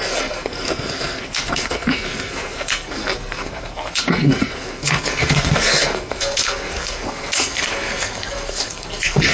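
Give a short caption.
Eating sounds at a table: scattered sharp clicks and knocks of dishes and cutlery along with chewing.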